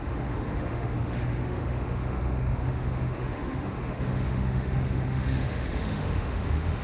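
Street traffic with a motor vehicle's engine running steadily close by, a low hum that grows a little louder in the second half.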